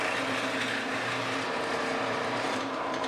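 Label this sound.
drill press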